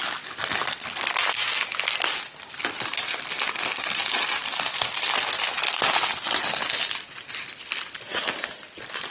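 Plastic packaging crinkling and rustling in irregular bursts as a silvery plastic pouch is handled and pulled open by hand, with a sharp crackle at the start and a louder stretch about a second in.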